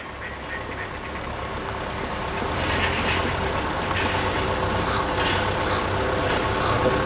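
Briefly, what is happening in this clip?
A steady low rumble of a vehicle that grows louder, with short bird calls and a few clicks over it.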